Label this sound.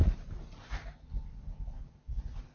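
thuds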